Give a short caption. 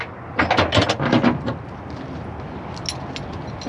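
Steel load-securement chains clanking and rattling as they are pulled from a truck's chain box, in three bursts.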